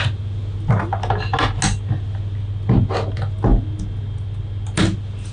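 Scattered small clicks and knocks as cables and plugs are handled and fitted at a USB-C docking station, over a low steady hum.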